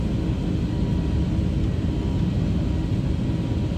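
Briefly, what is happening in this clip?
Boeing 747-8 cabin noise in flight: a steady loud rush of jet engine drone and air past the fuselage.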